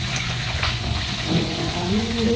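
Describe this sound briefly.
Fish frying in hot oil in an aluminium wok, a steady sizzle, with a metal spatula knocking and scraping against the wok a few times as the pieces are turned.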